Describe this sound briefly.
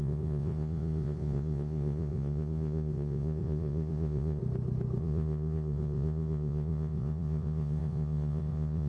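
Lancia Delta HF Integrale 16V's turbocharged DOHC 16-valve four-cylinder engine idling steadily.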